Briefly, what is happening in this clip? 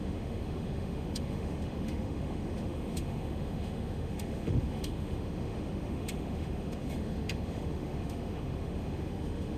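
Car engine idling, a steady low rumble heard inside the parked car's cabin.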